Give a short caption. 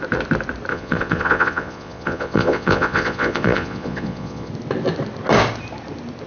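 Small ink pad dabbed again and again onto a rubber stamp, a quick run of soft taps.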